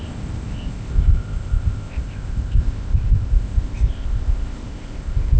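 Outdoor ambience: low wind rumble and soft knocks on the microphone, with a few faint, brief bird chirps.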